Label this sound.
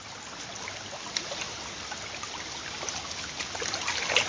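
river water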